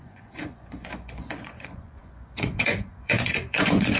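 Socket wrench ratcheting on a relay terminal nut: a few faint scattered clicks, then a dense run of sharp, quick clicks starting about two and a half seconds in.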